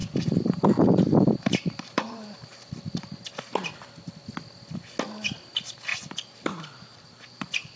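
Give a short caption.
Tennis ball being hit back and forth in a steady rally on a hard court.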